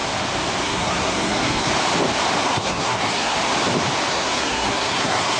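Floodwater spilling over the Repulse Dam spillway: a steady, unbroken rush of falling water.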